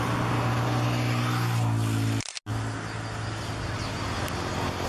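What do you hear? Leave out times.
A motor vehicle's engine running steadily under a loud rushing noise.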